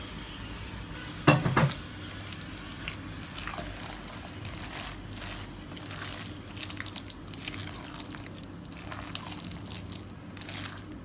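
Wet squelching and smacking of a thick white-sauce and seafood-vermicelli filling being stirred and folded in a glass bowl, in many short irregular sounds, with one louder knock about one and a half seconds in.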